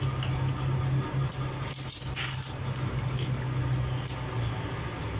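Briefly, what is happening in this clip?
Mukbang eating sounds: wet chewing and lip smacks on grilled shrimp eaten by hand, with scattered short clicks and crackles as the shells are handled, over a steady low hum.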